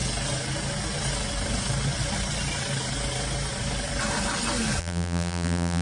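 Vehicle engine idling with a steady low hum, growing louder and slightly higher about four and a half seconds in.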